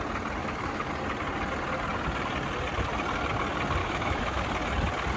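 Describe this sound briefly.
Heavy goods lorry's diesel engine running at low revs close by.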